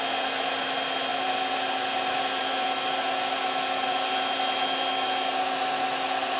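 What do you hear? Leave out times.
Ryobi R18HG-0 18V cordless heat gun running steadily with its nozzle fitted: a constant fan hum and rush of air, with several steady high tones.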